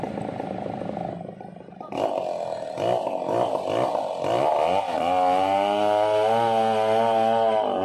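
Gasoline chainsaw cutting into a giant Angsana tree stump. The engine note is uneven at first and drops about one and a half seconds in, then picks up and runs high and steady under load, its pitch dipping briefly near the end.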